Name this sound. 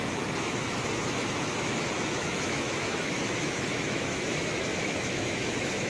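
floodwater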